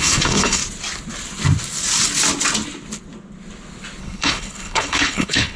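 A wooden cabinet's locked doors being tugged and worked at the latch: a series of sharp clicks and light rattles, coming thickest in the last couple of seconds, with a few short rustles of plastic wrap.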